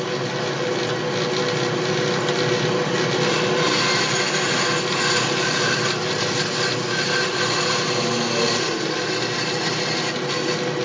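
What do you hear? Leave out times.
Band saw cutting through slices of tree stump wood: the blade rasps steadily through the wood over the machine's running hum, and the high cutting noise thins out for a moment a few times.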